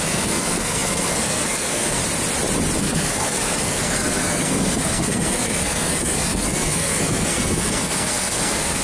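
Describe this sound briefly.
Waterfall pouring into a rock-walled plunge pool: a steady, loud rush of falling water.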